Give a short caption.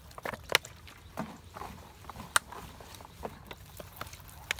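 A hand squeezing and stirring a moistened mix of broken bread crusts in a plastic basin: irregular soft crunches and rustles.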